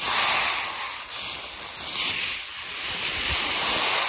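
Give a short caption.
Dry straw bedding being forked and tossed with a pitchfork: a rustling, crackling swish that swells and fades irregularly with each forkful.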